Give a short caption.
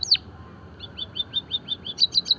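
White-headed munia (emprit kaji) calling and singing.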